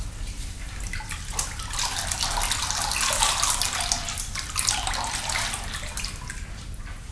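Water played as a percussion instrument by several players: irregular drips, trickles and light splashes, growing denser in the middle.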